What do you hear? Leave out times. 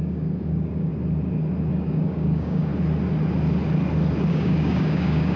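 Two DB class 225 diesel-hydraulic locomotives working hard in multiple, pulling away with a heavy intermodal freight train: a deep, pulsing engine drone growing steadily louder as they approach.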